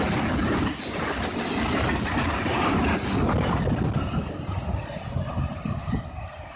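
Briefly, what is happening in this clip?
Norfolk Southern freight train cars rolling past, a dense rumble of wheels on rail with a thin steady high squeal.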